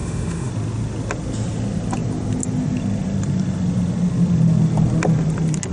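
A steady low hum inside a car cabin, with a few faint clicks.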